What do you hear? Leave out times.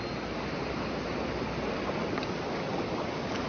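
Shallow mountain stream running steadily over stones, with a couple of faint clicks.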